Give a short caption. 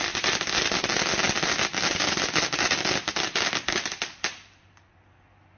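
ShowTime Golden Dragon cone fountain firework burning: a steady hiss of spraying sparks.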